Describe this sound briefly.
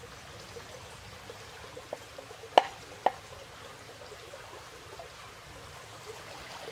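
Shallow stream water trickling, with a few scattered knife cuts on a wooden board.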